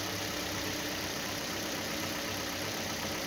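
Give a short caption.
Truck engine running steadily at idle, an even, unchanging rumble.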